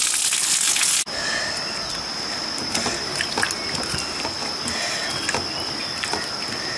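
Muddy water sloshing and splashing as hands scrub potatoes in a metal basin: loud and hissing at first, then after an abrupt cut about one and a half seconds in, soft scattered splashes and clicks under a steady high-pitched tone.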